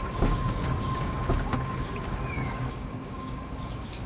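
Footsteps and light knocks by a parked car over a steady background with a faint high whine, then a car door shutting with a loud thump right at the end.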